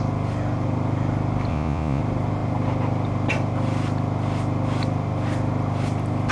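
Stiff-bristled hand brush sweeping wet, stuck-on sawdust off a freshly sawn green alder board, with a short sharp stroke about halfway and another near the end, over a steady low machine hum. A quick run of high bird chirps at the very start.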